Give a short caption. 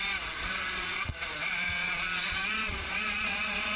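Honda CR80 two-stroke engine of a shifter kart at racing speed, heard onboard, revving up and falling back over and over as the kart is driven through the corners, with a few brief dips where the throttle is lifted.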